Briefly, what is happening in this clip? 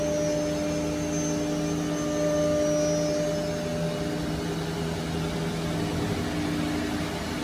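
HOLZTEK R1325-R4 four-spindle CNC nesting router running with its dust extraction while machining a board: a steady machine whine and rush of air, with several pitched tones that fade in and out as the spindles work.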